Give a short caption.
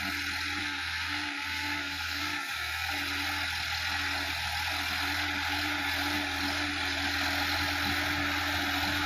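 Sonalika DI-50 RX tractor's diesel engine running steadily while pulling a tillage implement through the field, growing steadily louder as the tractor comes closer.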